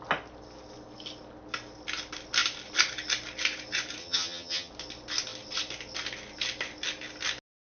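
Hot olive oil sizzling and popping in a cast-iron skillet of shrimp and mushroom ajillo, a fast, irregular crackle that thickens about one and a half seconds in and cuts off suddenly near the end.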